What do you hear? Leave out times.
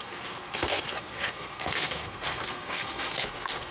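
Leather lace of a Mizuno Global Elite junior baseball glove being pulled through the lacing holes with a lacing needle and the glove handled: a string of short swishes and leather rubs.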